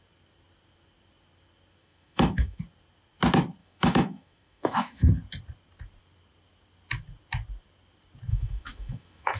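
Computer mouse and keyboard clicks: about a dozen short, irregular clicks with silence between them, some with a dull knock on the desk.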